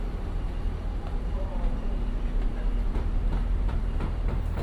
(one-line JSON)
{"title": "Ln., Sec., Zhongxiao E. Rd. - Walking on the road", "date": "2015-06-18 18:00:00", "description": "Hot weather, Starting from the alley toward the main road, Traffic noise", "latitude": "25.04", "longitude": "121.54", "altitude": "17", "timezone": "Asia/Taipei"}